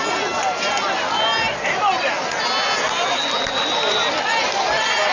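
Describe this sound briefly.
Football crowd in the stands shouting and cheering, many voices overlapping.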